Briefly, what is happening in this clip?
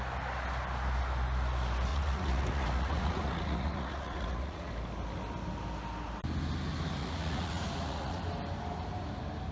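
Road traffic with heavy trucks passing through an intersection.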